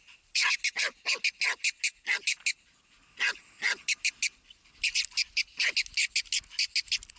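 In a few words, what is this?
dog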